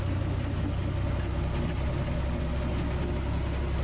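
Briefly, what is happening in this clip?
UTB Universal 445 DT tractor's diesel engine running steadily, heard from the driver's seat in the cab as a loud, deep, even drone.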